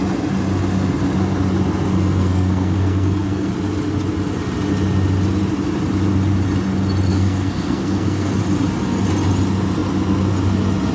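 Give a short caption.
Kubota DC60 combine harvester's diesel engine and threshing machinery running steadily under load as it harvests rice: a constant low drone.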